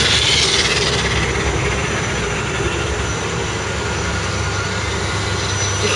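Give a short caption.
Radio-controlled scale crawler trucks driving past one after another, their motors and drivetrains running steadily.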